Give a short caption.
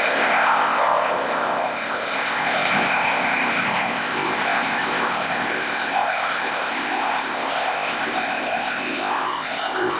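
Pacific Aerospace Cresco 08-600's Honeywell LTP101 turboprop running uncowled on a ground engine run: a steady turbine whine over the propeller's drone.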